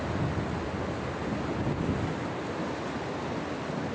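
Fast river rapids rushing steadily, a loud even wash of whitewater.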